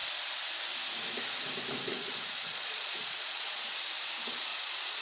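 Pieces of pork frying in oil in a frying pan, a steady sizzle, as the meat browns toward golden on both sides.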